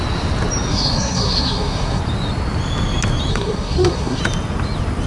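Birds calling in the streamside trees: a quick run of short falling chirps about half a second in, then high whistled notes, over a steady low background noise, with a few sharp clicks or ticks past the middle.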